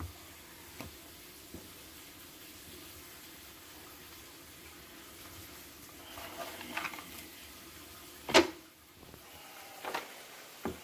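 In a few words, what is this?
hand tools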